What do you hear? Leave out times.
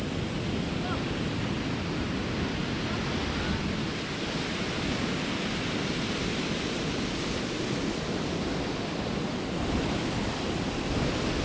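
Surf breaking and washing against a rocky shore, a steady rushing noise, with wind buffeting the microphone.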